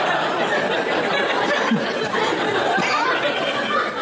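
Comedy club audience laughing together in a dense wash of laughter that slowly dies down.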